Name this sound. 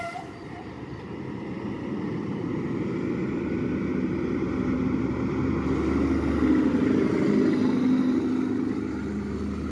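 truck engine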